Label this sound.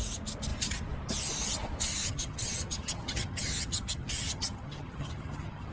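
spray can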